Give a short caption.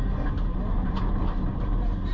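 Excavator's diesel engine running steadily under work.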